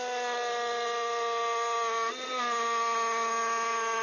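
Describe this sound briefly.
DeWalt cordless jigsaw cutting through a shed's painted wood siding.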